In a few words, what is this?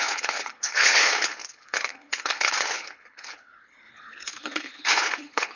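fox nuts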